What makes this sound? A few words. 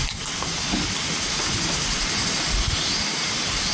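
beer can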